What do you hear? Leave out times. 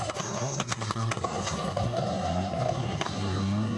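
Mitsubishi Lancer Evolution rally car's turbocharged four-cylinder engine driven hard as the car approaches and passes.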